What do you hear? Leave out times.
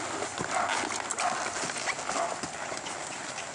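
Hoofbeats of a ridden horse moving around a sand-footed round pen: an uneven run of soft knocks.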